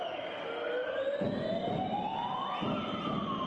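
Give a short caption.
A siren-like wail over steady crowd noise.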